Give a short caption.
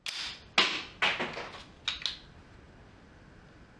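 Sharp wooden clacks from a rubber-band-powered wooden Jenga pistol as its striker snaps forward to knock a block out of a Jenga tower. There are about eight clacks.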